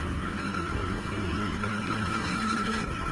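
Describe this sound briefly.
Rally car engine at high revs, heard from inside the cabin at full rally pace. Its pitch climbs and falls back several times as the driver shifts, lifts and accelerates again.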